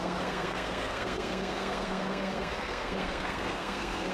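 Sea water washing over coastal rocks, a steady rush of surf and running water, with a faint steady low hum underneath.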